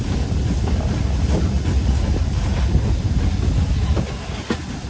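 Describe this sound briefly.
BR Standard Class 5 4-6-0 steam locomotive Camelot on the move, heard from the footplate: a steady low rumble of the engine and wheels with rail clatter, and wind buffeting the microphone.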